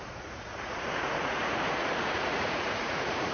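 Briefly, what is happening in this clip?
Atlantic Ocean surf breaking on a sandy beach.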